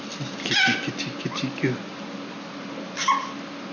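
A baby's brief high-pitched squeals: a louder one about a second in and a shorter, fainter one near the end. Faint low knocks come in between during the first two seconds.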